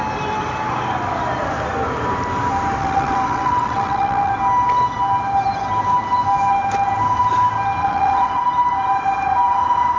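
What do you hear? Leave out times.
An ambulance's two-tone hi-lo siren sounds, alternating evenly between two pitches and growing slightly louder, over the steady rush of road traffic.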